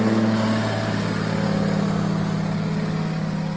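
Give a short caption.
De Havilland Beaver floatplane's engine and propeller at takeoff power during its run across the lake, growing louder as it approaches.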